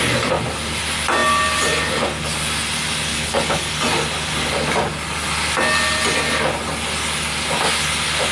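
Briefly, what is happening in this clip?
Chalta (elephant apple) pieces sizzling steadily in oil in a metal wok while a metal spatula stirs and scrapes them.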